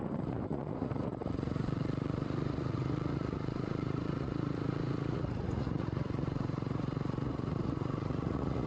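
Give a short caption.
Motorcycle engine running at road speed, a steady drone with wind rush on the microphone.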